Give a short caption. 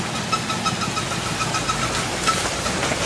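Off-road SUV engine running steadily.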